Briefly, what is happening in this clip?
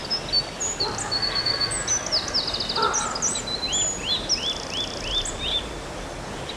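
Rushing woodland stream over rocks, with a small bird repeatedly singing short runs of quick high notes and a few lower, harsher calls from another bird.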